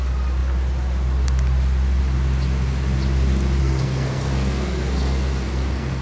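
Steady low engine rumble with a faint hum. A few light clicks sound over it as snail shells are set on the wire grill.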